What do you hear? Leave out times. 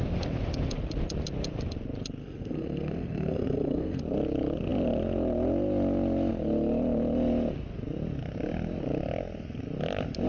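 Off-road motorcycle engine revving up and down with the throttle while riding.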